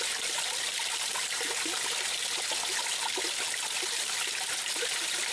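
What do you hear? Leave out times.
Small forest creek spilling over a low step into a pool: a steady trickling and splashing of running water, with small scattered gurgles.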